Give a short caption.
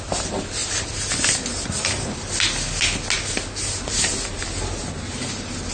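A sheet of paper being handled, folded and creased by hand: irregular rustling and crinkling with scattered sharp crackles.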